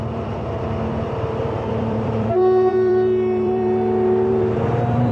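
Railway locomotive sounding one long, steady whistle of about two seconds, starting about halfway through, over the steady low running noise of the train.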